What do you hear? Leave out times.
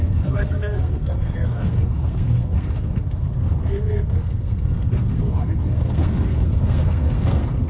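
Steady low rumble inside a car's cabin, engine and road noise, with a woman's voice murmuring now and then.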